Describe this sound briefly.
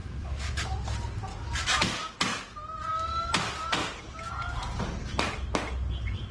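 Irregular series of sharp knocks from a block of wood struck against an aluminium sliding-window frame while the glass is fitted into the panel.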